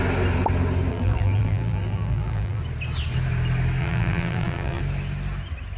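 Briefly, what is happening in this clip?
A vehicle engine's low hum by a roadside, fading steadily.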